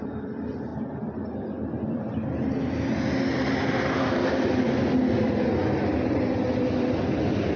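Steady rumble of a heavy diesel vehicle engine running, growing louder about two and a half seconds in.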